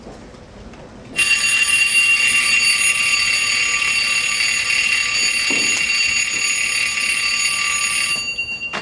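An alarm bell ringing loudly and continuously, starting suddenly about one and a half seconds in and cutting off about seven seconds later.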